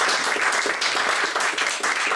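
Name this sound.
audience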